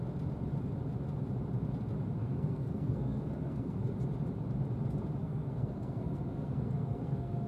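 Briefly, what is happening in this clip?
Cabin noise of an E4 series double-decker Shinkansen running at speed.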